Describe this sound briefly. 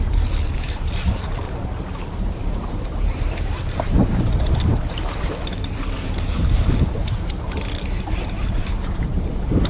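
Wind rumbling steadily on the microphone aboard a boat at sea, with scattered short knocks from handling of the rod and reel.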